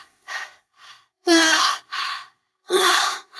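A person's gasping breaths and sighs: about six short breathy bursts, two of them longer voiced sighs, with short silences between.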